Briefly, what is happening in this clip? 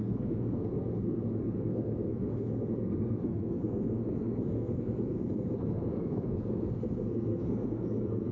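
Steady low rumble of a moving vehicle, with an even engine drone underneath.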